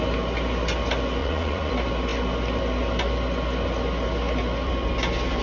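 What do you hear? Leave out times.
Steady low hum and hiss in a kitchen, with a few light, sharp clicks of a metal fork tapping a plate and a skillet while ground beef is scooped into taco shells.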